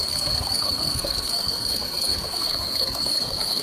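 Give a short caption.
Insects in the meadow grass stridulating in a steady, high-pitched, continuous chorus with a fast pulsing trill.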